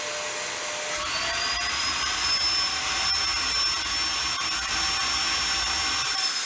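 Bissell Hercules Slim Vac commercial stick vacuum motor running on high power, a steady whine over a rush of air. About a second in, the pitch steps up as the inlet is sealed against a water-lift gauge. Under this dead-headed suction it pulls about 86 to 88 inches of water lift.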